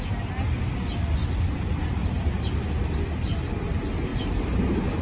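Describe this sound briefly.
Tram running past with a steady low rumble, with small birds chirping now and then.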